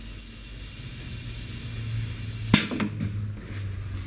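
Dosing filler machine firing a shot of product into a bag: a low hum builds, then a sharp mechanical click a little under three seconds in, with a lighter click just after.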